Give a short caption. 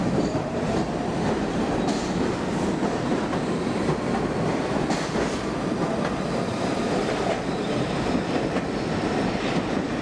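New York City subway train pulling out along the platform, its motors whining upward in pitch under the clatter and squeal of the wheels.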